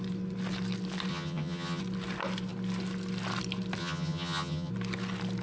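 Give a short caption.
Gloved hands squishing and turning raw chicken pieces coated in spices in a plastic bowl: soft, wet squelching in two spells, over a steady low hum.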